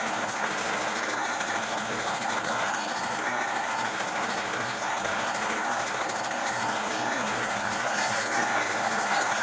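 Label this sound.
tractor engine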